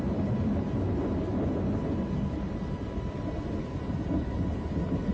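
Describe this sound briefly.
Storm noise during a tornado.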